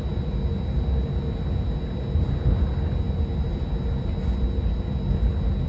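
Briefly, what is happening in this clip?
Cabin noise inside an Airbus A320-200 taxiing: a steady low rumble from the jet engines at taxi power, with a steady hum and a faint high whine running through it.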